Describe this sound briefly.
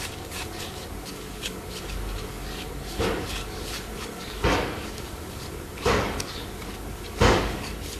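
Fingers patting and rubbing wet plaster onto a foam diorama piece.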